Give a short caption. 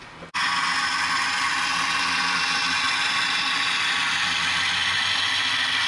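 HO scale model diesel locomotives running past on the track, their motors and gears giving a steady mechanical whir.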